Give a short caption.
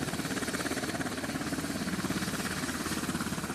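MH-60 Seahawk helicopter running on deck: turbine engines and rotor with a rapid, even pulsing.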